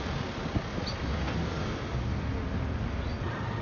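Harbourside ambience: a steady low engine rumble, with one short click a little under a second in.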